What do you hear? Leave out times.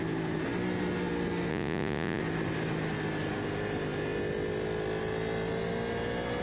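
Yamaha R1 superbike's inline-four engine pulling hard out of the pit lane.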